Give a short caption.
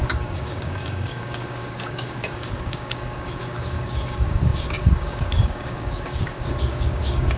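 Close-up eating sounds of chicken and rice eaten by hand: scattered small clicks and smacks of chewing and of fingers picking at the plate.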